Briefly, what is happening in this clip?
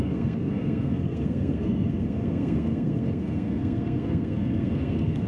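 Jet engines of a Vietjet airliner at takeoff power, heard from inside the cabin.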